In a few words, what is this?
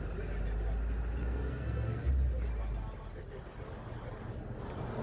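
road traffic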